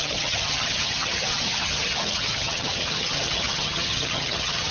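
Water running and splashing in a steady flow.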